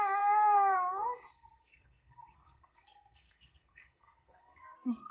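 Baby's long, high-pitched squeal held at a steady pitch, breaking off about one and a half seconds in. After it come only faint small sounds and a short knock near the end.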